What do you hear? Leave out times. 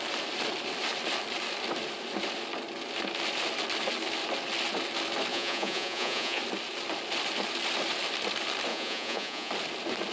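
Heavy typhoon rain hitting a car's roof and windshield, heard from inside the cabin: a dense, steady patter of countless drops.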